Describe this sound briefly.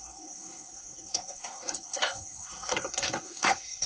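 Scattered clicks, taps and knocks of hand tools and fingers working on a power amplifier's metal chassis and channel board as it is dismantled.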